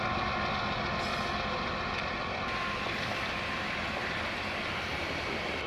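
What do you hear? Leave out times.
Diesel locomotives hauling a loaded coal train run past with a deep engine hum.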